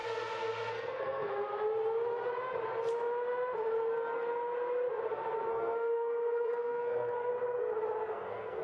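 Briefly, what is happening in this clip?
A 2012 Lotus Renault Formula One car's V8 engine passes close with a sharp drop in pitch.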